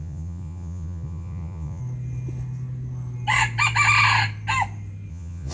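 A red junglefowl cock crows once, a short, loud crow of a few quick syllables about three and a half seconds in, with fainter crowing near the start. A low steady hum runs underneath.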